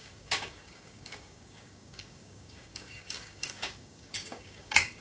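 A few scattered light clicks and taps as a bassoon is handled on its clamp-mounted support rod, from its metal keys and fittings.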